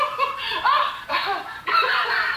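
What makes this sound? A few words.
toy monkey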